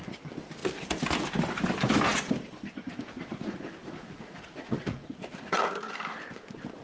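Corgi puppy running wild on a hard floor: a quick scatter of claw clicks and scrabbling paws, with panting. A loud, sharp sound stands out about five and a half seconds in.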